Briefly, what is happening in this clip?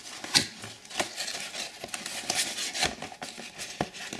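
Cardboard phone box being handled and opened: the outer printed sleeve worked open and the inner card box slid out, giving scattered scrapes, taps and rustles of card.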